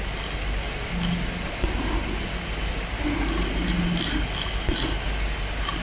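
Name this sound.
cricket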